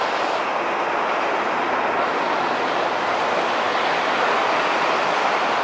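Hanshin Main Line electric train running away on curved track into a tunnel portal, a steady even rumble of wheels on rail.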